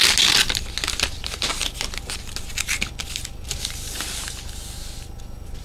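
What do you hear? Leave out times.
Cellophane wrappers of trading-card cello packs being torn open and crinkled by hand, in four spells with quieter pauses between.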